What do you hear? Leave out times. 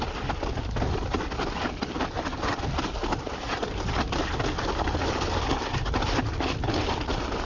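Mountain bike descending a rocky trail: wind buffeting the camera microphone with a deep rumble, and tyres and frame clattering over rocks in a steady run of knocks and rattles.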